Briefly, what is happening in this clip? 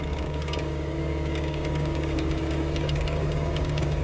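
Skid steer working under load as it pushes a plow full of damp snow.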